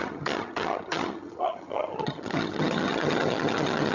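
Four quick knocks on a corrugated sheet-metal gate, about a third of a second apart. From about halfway through, a dense, steady din takes over.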